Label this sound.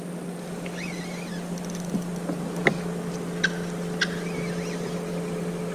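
hum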